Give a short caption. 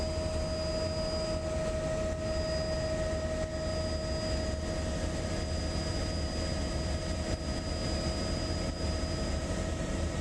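Helicopter in cruising flight, heard from inside the cabin: a steady low rumble of engine and rotor with several constant whining tones over it.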